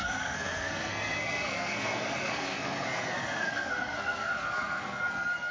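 Engine-like rushing noise with a whine that rises over about two seconds, holds, then falls, starting and cutting off abruptly like an edited-in jet-style whoosh effect.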